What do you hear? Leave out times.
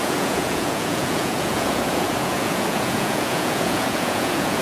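Whitewater rapids of a mountain stream rushing steadily over rocks, the stream running high after days of rain.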